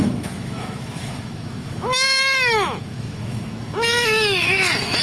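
A kitten meowing twice. The first is a loud, high meow about two seconds in whose pitch rises and then falls. The second, about four seconds in, is longer and wavering.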